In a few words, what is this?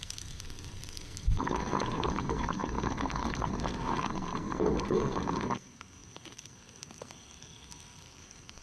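campfire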